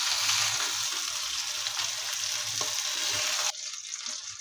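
Fish steaks shallow-frying in a little oil on a flat iron tawa: a steady sizzle while a steel spatula lifts the pieces out. The sizzle cuts off suddenly about three and a half seconds in, leaving only faint clicks.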